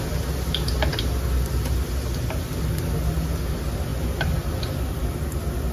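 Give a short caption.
Fritters frying in hot oil in a pan, a steady hiss, with scattered light metallic clicks as metal tongs lift them into a wire-mesh strainer.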